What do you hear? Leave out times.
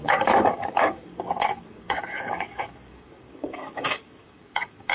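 Small steel lino-cutter blades clinking and clicking as they are swapped in and out of a lino cutter's handle and laid down, in irregular clusters of light metallic taps with short pauses between.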